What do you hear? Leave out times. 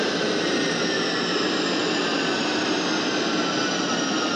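General Electric J79-11B turbojet running loud on a test stand, its roar carrying several whining tones that slide slowly down in pitch as the engine's speed comes down.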